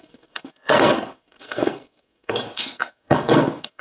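A series of sharp metal clinks and knocks as bolts are taken out of an aluminium power steering pump housing and a wrench and tools are set down on the workbench, two of them louder, about a second in and again near the end.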